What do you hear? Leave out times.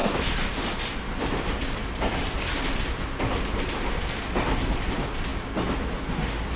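JR East E127-0 series electric train running at about 70 km/h, heard inside the passenger cabin: a steady rumble of wheels on rail with a few light knocks.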